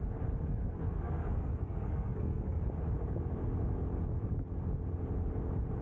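Motorcycle riding at steady speed: wind rushing over the camera microphone with the bike's engine running underneath, a steady low rumble.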